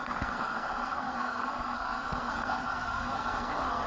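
Steady mechanical hum with a few light clicks.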